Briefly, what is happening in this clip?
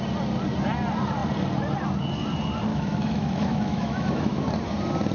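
Police motorcycles riding slowly past with a steady low engine rumble.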